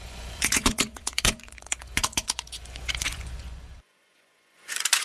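Hard plastic toy cracking and snapping as a car tyre rolls over it: a dense run of sharp cracks over a low rumble from the car, cut off suddenly about four seconds in. A second short burst of cracking follows near the end.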